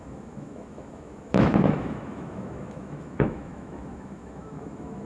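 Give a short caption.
Aerial firework shells bursting.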